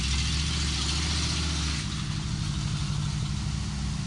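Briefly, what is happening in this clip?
An SUV's engine running as it drives up a gravel road and pulls to a stop, with tyre and road noise.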